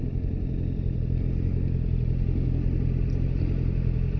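Motorcycle engines running at low revs side by side, a steady low hum with no revving. The nearest is the camera rider's Yamaha MT-07.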